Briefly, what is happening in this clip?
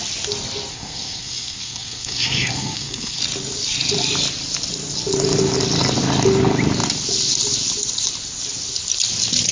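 Handling sounds of tea being made by hand: sharp clinks and knocks of a glass teapot, its lid and a knife on a wooden board.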